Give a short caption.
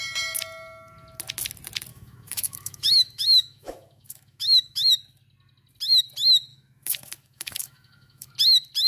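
A caged ciblek sawah prinia calling.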